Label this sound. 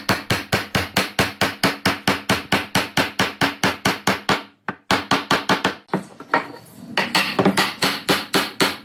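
hammer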